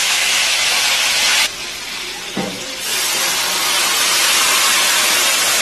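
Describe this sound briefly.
Pork leg sizzling loudly in a hot aluminium Dutch pot.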